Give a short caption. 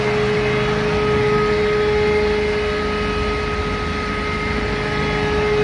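Fire engine's diesel engine running steadily while stationary.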